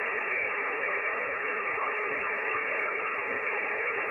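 Icom IC-7300 HF transceiver's speaker hissing steadily with 40-meter band noise on single sideband, with no station transmitting. The hiss is thin and cut off sharply above the voice range by the receiver's sideband filter.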